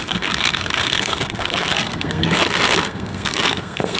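Plastic-wrapped snack packets crinkling and rustling as they are picked through and lifted out of a cardboard box, in a run of irregular crackles.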